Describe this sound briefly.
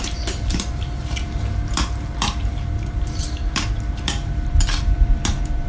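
Close-up eating sounds: chopsticks and spoons clicking against ceramic bowls, with chewing of crisp fresh vegetables and rice noodles.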